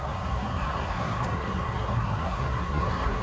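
Steady roar of propane-fired glassblowing burners (furnace and glory hole) with a constant hum at one pitch, and a brief sharp click right at the start.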